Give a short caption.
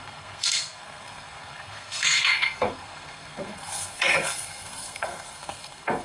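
Wooden spoon stirring chopped strawberries and sugar in a stainless steel saucepan, knocking against the pan's sides in irregular sharp clicks over a faint steady simmer.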